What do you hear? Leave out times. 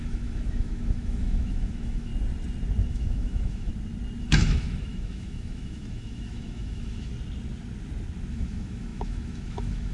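Steady low outdoor rumble with a few sharp clicks.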